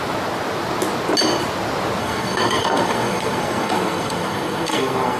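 Metal spoons clinking against ceramic soup bowls: a few sharp clinks, one about one and a half seconds in with a brief ring, then a quick cluster of clinks around three seconds and softer ones after.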